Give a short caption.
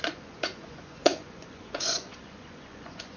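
Steel parts of a Honda B-series manual transmission clicking and clinking irregularly as hands fit and seat the gear stacks and shift forks in the open transmission case.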